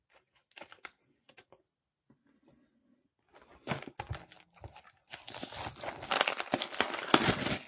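Plastic wrap crinkling and tearing as a sealed trading card box is unwrapped, after a few light handling clicks. The crackle grows dense and loud in the second half.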